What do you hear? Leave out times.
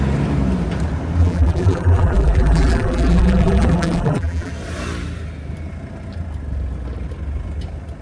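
Toyota Hilux engine pulling through the gears in town traffic.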